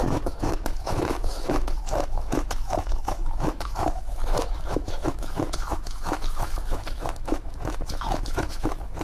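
Close-miked biting and chewing of compacted freezer frost ice: a dense run of crisp, crackly crunches, several a second.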